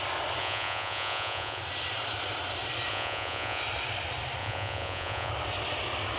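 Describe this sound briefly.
Aeroplane engines at take-off power: a loud, steady rushing noise over a low rumble.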